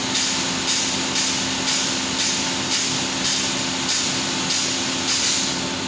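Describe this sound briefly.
Thermocol (expanded polystyrene) factory machinery running with a steady hum and constant hiss.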